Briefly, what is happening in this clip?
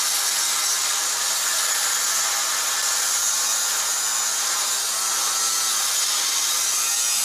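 A few loud knocks.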